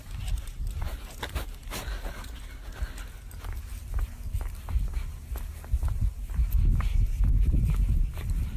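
Footsteps on pavement with wind rumbling on a phone microphone, the rumble loudest about six to eight seconds in, and a scatter of light ticks.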